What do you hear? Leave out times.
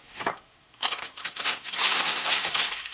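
Plastic bags and paper rustling and crinkling as they are handled.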